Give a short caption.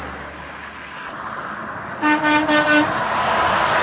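Truck air horns blowing as trucks pass on a highway.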